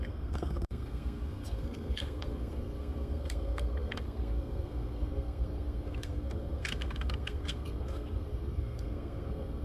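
Light plastic clicks of a Lego-brick Glock 18c model being handled as its fire-selector switch is flicked between settings, scattered single clicks with a quick run of them about six and a half seconds in.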